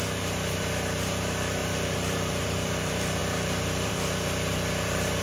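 Small petrol inverter generator running at a steady pitch under a constant electrical load while it charges an electric car.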